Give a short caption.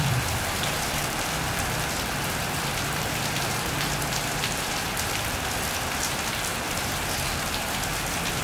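Steady rain falling on an iron roof and wet paving, a constant hiss scattered with small drop taps.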